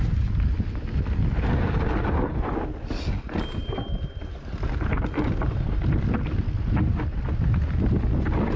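Mountain bike riding over rough, rocky trail: a steady wind rumble on the camera microphone with a constant rattle and knocking of the bike over the ground. Two brief high squeals come through, one just under half-way and one at the very end.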